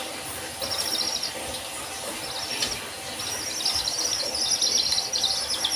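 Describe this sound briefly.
Young chicks peeping in several short bursts of rapid, high chirps.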